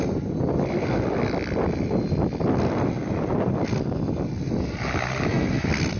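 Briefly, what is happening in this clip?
Compass 700 radio-controlled helicopter in flight, its rotor noise swelling briefly several times as it manoeuvres, over a steady low rumble of wind on the microphone.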